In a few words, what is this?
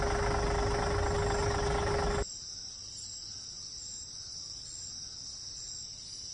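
insects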